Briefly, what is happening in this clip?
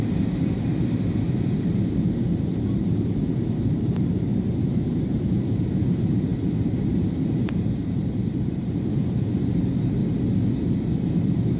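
Airliner cabin noise: the jet's engines and the airflow over the fuselage make a steady, deep rush, heard from inside the passenger cabin.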